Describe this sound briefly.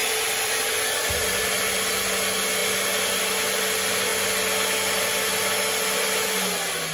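Maktec electric tile cutter running with no load: a steady high-speed motor whine with a rushing noise.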